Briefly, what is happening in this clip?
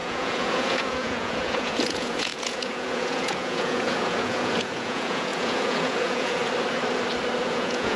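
Honeybees buzzing steadily from an open nuc box, with occasional light clicks and knocks of frames and a plastic queen cage being handled.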